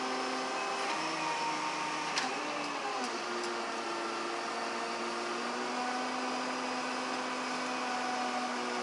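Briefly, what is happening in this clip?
A machine running steadily: a droning hum whose pitch drifts a little up and down.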